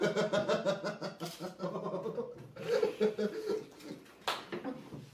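Two men laughing together: a long laugh, then a second shorter one about two and a half seconds in, dying away toward the end.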